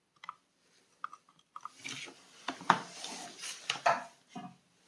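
Light clicks, taps and rubbing from a small circuit board and its wires being handled inside an opened plastic heat-gun housing, with two sharper clicks near the middle.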